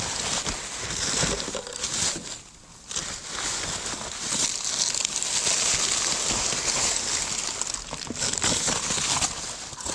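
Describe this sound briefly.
Cardboard boxes, plastic sheeting and fabric items rustling, crinkling and scraping as they are rummaged through by hand, with irregular knocks as things are shifted.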